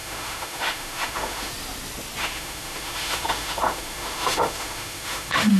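Paper instruction booklet pages rustling faintly and softly flapping as they are turned and handled. Near the end, a short hummed 'mm' from a voice.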